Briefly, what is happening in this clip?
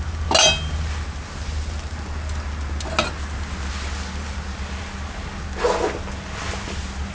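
Pine twigs burning in a small wood-gas (TLUD) camp stove under a metal pot, heard as a quiet fire with a few scattered sharp pops and clicks.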